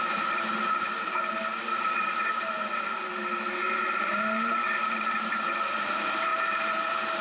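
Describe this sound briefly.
Off-road 4x4's engine running as it crawls along a sandy dirt trail, its pitch slowly rising and falling with the throttle over a steady high whine.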